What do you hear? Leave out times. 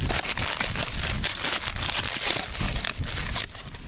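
White packing wrap being handled and pulled open by hand.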